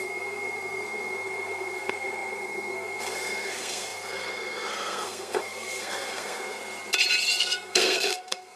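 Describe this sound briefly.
Electric potter's wheel running steadily, its motor giving a high whine over a low hum while wet clay is thrown.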